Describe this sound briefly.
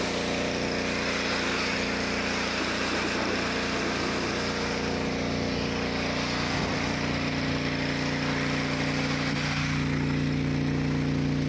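Pressure washer running steadily: a constant hum from its motor and pump, with the hiss of the water jet hitting the car's bodywork.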